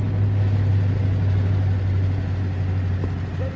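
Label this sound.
engine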